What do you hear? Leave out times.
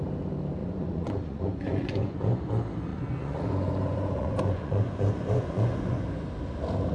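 Diesel engine of a heavily loaded semi truck running under load, its pitch shifting several times.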